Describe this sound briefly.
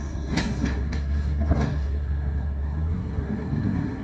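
Recycling garbage truck at work.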